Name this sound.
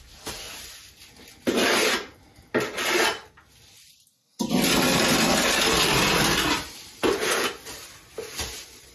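trowel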